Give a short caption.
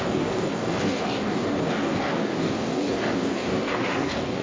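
Wróblewski WK-4 chain manure scraper running: its steel link chain clatters steadily as it drags along the gutter and over its guide wheels.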